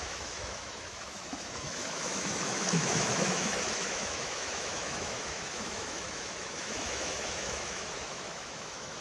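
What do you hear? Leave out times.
Small waves breaking and washing up a sandy beach.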